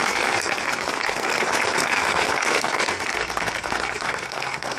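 Small crowd applauding and clapping, thinning out toward the end.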